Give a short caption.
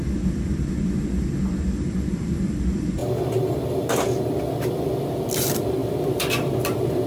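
Steady low rumble.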